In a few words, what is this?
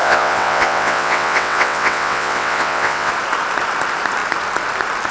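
applause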